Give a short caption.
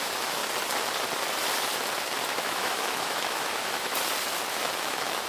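Heavy rain falling steadily, an even dense patter of drops.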